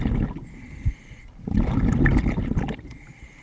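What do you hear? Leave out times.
A diver breathing through a demand regulator underwater.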